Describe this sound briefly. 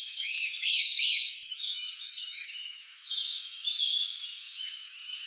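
A dense, busy chorus of high chirping and trilling birds and frogs, swelling and fading in bursts.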